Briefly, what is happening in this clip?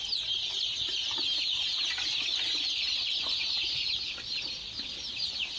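Dense, high-pitched peeping of a large brood of young hatchery chicks and ducklings crowded in a brooder, many overlapping short chirps.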